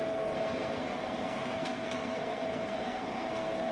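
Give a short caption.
O-gauge model diesel train running on layout track, a steady rolling rumble of wheels on rails under a motor whine that wavers and drops in and out.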